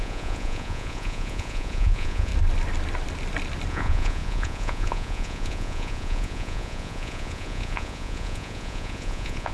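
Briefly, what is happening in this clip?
Underwater ambience picked up by a camera submerged over a seagrass bed.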